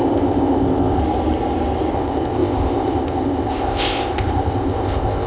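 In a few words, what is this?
room tone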